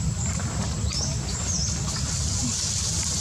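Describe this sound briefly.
Outdoor ambience: a steady low rumble and a steady thin high whine.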